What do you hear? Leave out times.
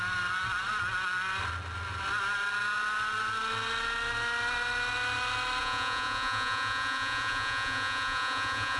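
Two-stroke racing kart engine heard at close range from onboard, its note climbing steadily down the straights. The note drops sharply as the driver lifts for corners.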